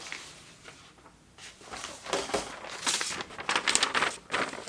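A sheet of paper rustling and crackling as it is handled, in irregular spells through the second half.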